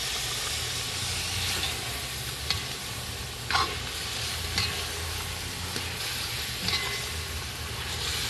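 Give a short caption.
Meat frying and sizzling in curry paste in a cast-iron pot, stirred and turned with a long metal spatula. The spatula scrapes and knocks against the pot a few times over a steady sizzle.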